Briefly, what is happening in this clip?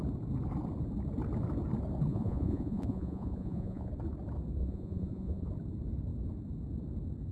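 Deep underwater ambience: a steady low rumble with soft bubbling and gurgling.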